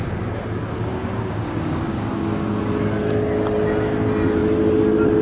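A motor vehicle engine runs over a low, steady rumble. Its pitched note holds steady for a few seconds, then drops near the end.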